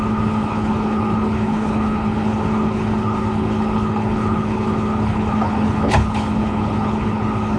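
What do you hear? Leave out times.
JR 201 series electric train standing at the platform, its on-board equipment giving a steady hum: a low drone with a fainter higher whine.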